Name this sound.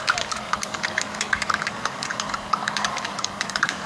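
hand slaps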